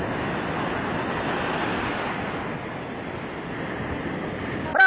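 Breaking surf and churning foam, a steady rushing wash of sea water around the microphone. Near the end a man shouts loudly.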